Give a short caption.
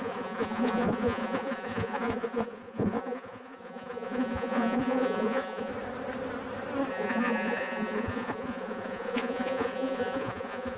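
A colony of honeybees buzzing in a steady hum over an open hive, with a few sharp knocks as the wooden frames are handled.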